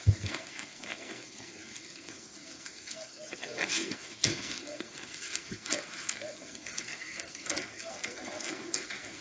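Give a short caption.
Split-cane strips rustling and scraping as a basket base is woven by hand, with a few sharper clicks as the stiff spokes knock together. The sounds are faint and scattered.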